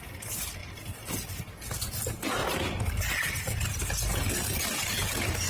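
Paper rustling and crackling as a folded instruction leaflet is handled and opened out; nearly silent at first, with irregular small crackles starting about two seconds in.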